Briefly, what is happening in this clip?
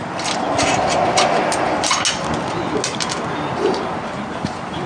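Irregular light metallic clicks and taps from hand work on a rear disc-brake caliper as its mounting bolts are worked off and the caliper is handled.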